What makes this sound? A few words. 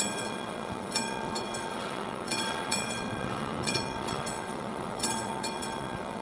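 crossing bell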